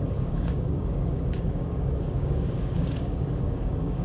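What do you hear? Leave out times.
A steady low rumble.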